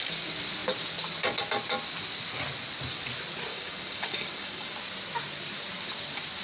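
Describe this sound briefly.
Food sizzling in a hot pan.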